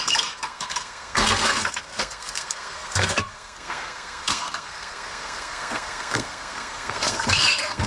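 Empty aluminium drink cans and glass bottles clattering and clinking as they are handled and tipped about in a plastic wheelie bin, in a run of irregular knocks.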